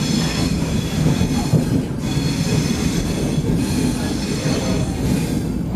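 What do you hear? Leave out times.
Stockholm Metro C6 subway train running at speed, heard from inside the carriage: a steady rumble of wheels on rail, with high squealing tones from the wheels that come and go.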